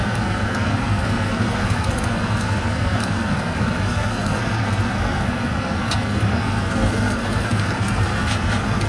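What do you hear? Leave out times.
Egg-soaked sandwich sizzling steadily in a nonstick frying pan over a constant low hum, with a few sharp clicks.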